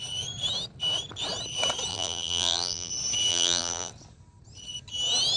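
Electric whine and chirping from a motor-on-wheel RC rock crawler's four sensorless brushless quadcopter motors under throttle, with several rising whines that step up in pitch as the motors speed up. Tyres scrabble on rock underneath, and the sound drops away briefly a little past the middle.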